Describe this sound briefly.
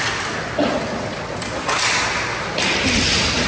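Ice hockey play in an arena: several thuds and bangs as the puck and players hit the rink boards.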